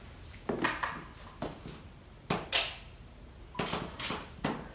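A handful of short knocks and rustles at irregular intervals, about eight in all, with a quiet background between them.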